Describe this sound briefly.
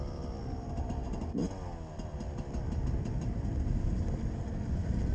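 Yamaha YZ125's single-cylinder two-stroke engine revving up and down as the dirt bike is ridden, with the throttle chopped and opened again several times.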